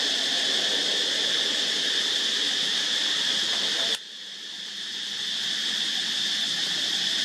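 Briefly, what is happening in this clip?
Steady high buzzing chorus of forest insects.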